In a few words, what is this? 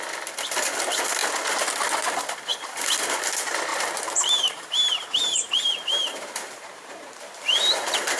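pigeon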